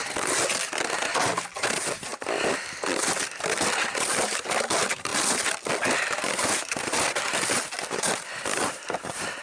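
Footsteps crunching through snow at a steady walking pace.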